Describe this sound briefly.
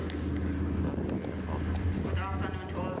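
Bus engine idling.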